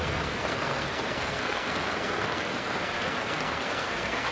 Barreiro, Puerto la Paloma, Departamento de Rocha, Uruguay - la paloma - raining
Heavy rain and some voices.